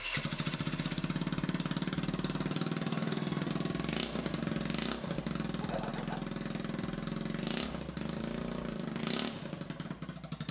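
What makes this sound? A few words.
scooter engine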